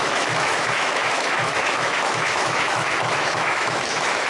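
Audience of wedding guests applauding steadily, a dense patter of many hands clapping at once.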